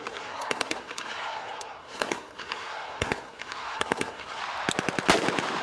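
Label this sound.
machine gun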